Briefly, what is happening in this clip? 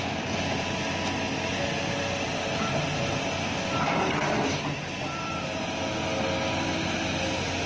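Doosan hydraulic excavator's diesel engine running under load while it pulls a dead excavator, its travel alarm beeping on and off as it tracks.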